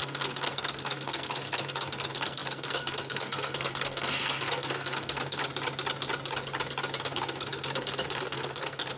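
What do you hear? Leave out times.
Wire balloon whisk beating double cream by hand in a stainless steel bowl: a rapid, even rattle of wire against metal as the cream thickens. A steady low hum runs underneath.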